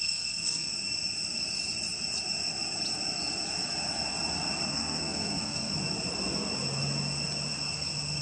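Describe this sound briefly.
A steady, high-pitched insect drone that holds unchanged.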